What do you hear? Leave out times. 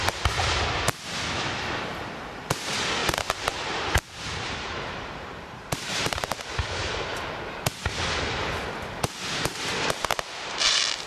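Professional fireworks display: aerial shells bursting in a rapid series of sharp bangs, with a continuous loud rushing of crackle and echoing reports between them.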